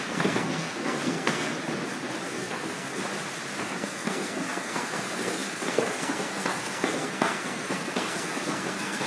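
Footsteps climbing concrete train-station stairs, a few separate steps standing out over a steady hiss of rain.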